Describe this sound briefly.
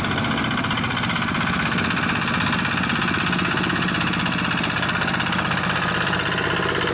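Two-wheel walking tractor's single-cylinder diesel engine chugging steadily with a fast, even knock while it hauls a loaded trailer of rice sacks through mud.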